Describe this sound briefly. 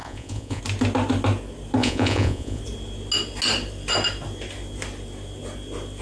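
Immersion (stick) blender run in short bursts in a plastic jug of crêpe batter.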